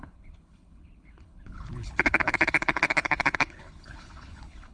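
A fast, even run of duck quacks lasting about a second and a half, starting about two seconds in.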